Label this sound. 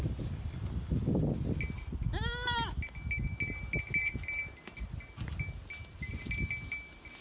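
goat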